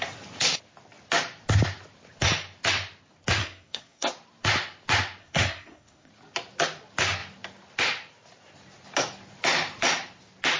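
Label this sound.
wooden mallet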